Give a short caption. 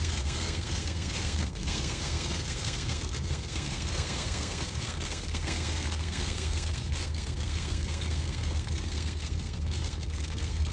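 Heavy rain pelting the car's windshield and roof, heard from inside the moving car, over a steady low drone from the car driving on the wet highway.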